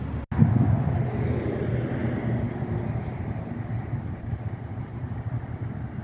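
Steady rush of road traffic going by, with some low rumble and wind on the microphone. There is a brief dropout about half a second in, and then the rush eases slowly.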